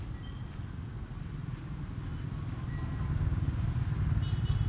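Low outdoor background rumble that grows louder after about three seconds, with a short faint high chirp near the end.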